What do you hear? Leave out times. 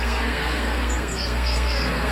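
Outdoor ambience.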